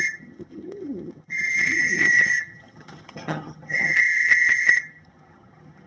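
Hand whistle blown in steady blasts of about a second, repeated every two seconds or so. It is the call a pigeon fancier uses to bring racing pigeons down to the loft as they return.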